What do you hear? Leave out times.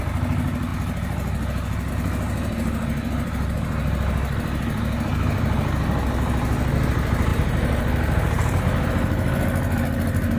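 Mini four-wheel-drive tractor with a front loader, its small engine running steadily as it is driven about.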